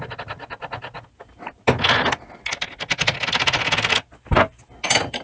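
Steel parts of a quick change tool post being fitted by hand: fast, even clicking as the threaded stud is worked into the T-nut, then scraping and rattling as the tool post body slides down over the stud, and a few sharp metal knocks as it seats on the compound slide.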